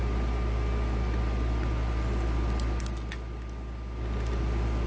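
Steady low hum with a faint high steady tone, which dips briefly about halfway through. Over it are a few faint light clicks of steel tweezers against a brass lock cylinder as it is taken apart.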